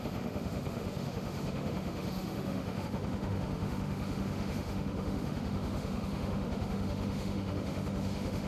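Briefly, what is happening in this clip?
AH-1 Cobra attack helicopter's turbine engines spooling up at start-up, a strong whine that climbs slowly in pitch.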